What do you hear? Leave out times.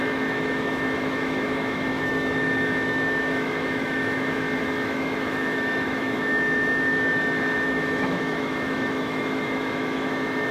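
Airbus A330 jet engine and airflow heard from a window seat beside the wing during climb-out: a steady rush with a high whine and a lower hum.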